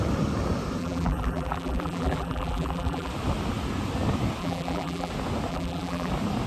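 Wind buffeting a phone's microphone: a steady rumbling rush of noise, heaviest at the low end.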